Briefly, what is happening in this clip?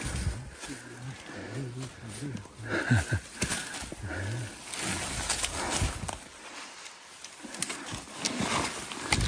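Pushing on foot through dense spruce undergrowth and deadfall: branches brushing and scraping against clothing and gear, with frequent sharp snaps and cracks of dry twigs and footsteps on brush.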